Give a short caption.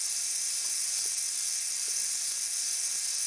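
Siku Control 32 tractor drive motor, a small geared DC motor, running steadily at 3 volts: an even whir with a faint thin gearbox whine, its output shaft geared down to about 72 rpm.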